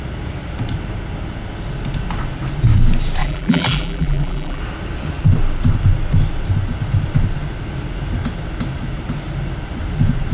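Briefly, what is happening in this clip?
Typing on a computer keyboard.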